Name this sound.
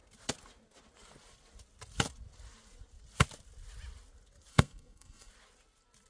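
concrete work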